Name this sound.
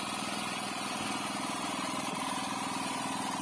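engine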